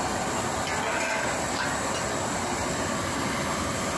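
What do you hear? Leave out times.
Steady hiss of a pressure LPG burner under a large pan of fish curry that is boiling hard.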